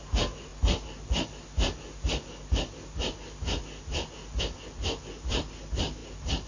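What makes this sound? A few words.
breathing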